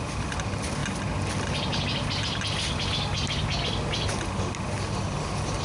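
Small birds chirping and twittering in garden trees, thickest in the middle, with one louder, sharper call about five and a half seconds in.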